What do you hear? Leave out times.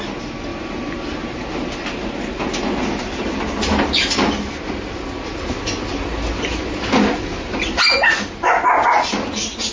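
Caged pet-shop animals calling: short sharp high bird chirps here and there.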